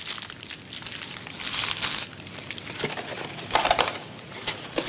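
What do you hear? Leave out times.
Paper hamburger wrappers, napkins and a paper fast-food bag crumpled and rustled by hand as the leftovers are packed away, in irregular bursts of crinkling.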